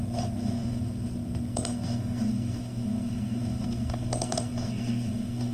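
Computer mouse clicks: a single click about one and a half seconds in, a quick run of three a little past the middle, and one more near the end, as folders are opened in a file-save dialog. A steady low hum runs underneath.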